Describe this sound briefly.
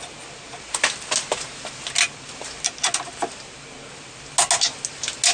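Scattered light clicks and knocks, single or in small clusters, of metal parts and tools being handled by hand at a machine vise and shaper head, over a faint steady hum.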